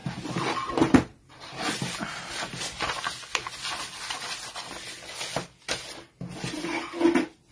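Sheets of printed paper and card rustling and sliding as they are handled and shuffled by hand, with two brief pauses.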